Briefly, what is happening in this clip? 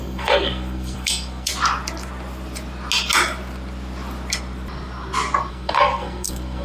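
Scattered sharp metallic clicks, taps and clinks of hand tools on steel engine parts as a vintage Vespa two-stroke engine is reassembled: a screwdriver on the clutch, a spanner on the cover bolts, the cylinder being fitted over the piston.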